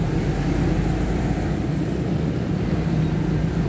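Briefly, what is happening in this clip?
Motorcycle engine running in heavy road traffic, with vehicle horns beeping.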